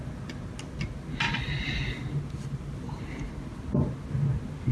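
Small parts and tools being handled during a laptop teardown: a few light clicks and a brief scrape, then one sharp tap or knock about four seconds in.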